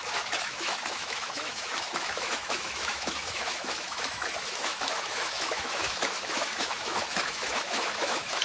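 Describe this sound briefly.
Continuous splashing of shallow water in an inflatable paddling pool as legs kick rapidly up and down, a steady fast churning with no let-up.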